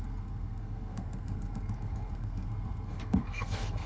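Low steady hum with faint scattered ticks, and one sharp tap of a finger on the display's touchscreen a little over three seconds in.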